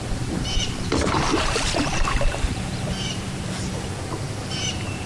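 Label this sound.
bird, fish splash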